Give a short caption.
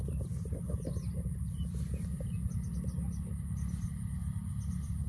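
Open-field ambience.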